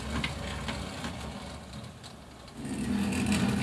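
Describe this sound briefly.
Hornby Dublo model trains running on track.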